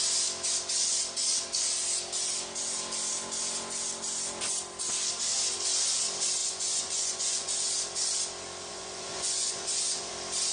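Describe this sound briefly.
Air-powered bedliner applicator gun spraying U-Pol Raptor bedliner.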